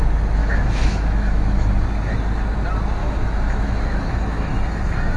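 Lorry's diesel engine and road noise heard from inside the cab while driving, a steady low drone.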